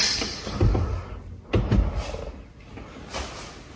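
A sharp metallic clunk as a kitchen oven door is shut, followed by a few soft thumps of footsteps on a tile floor.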